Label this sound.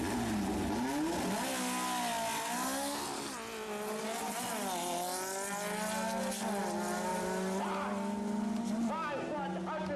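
car engine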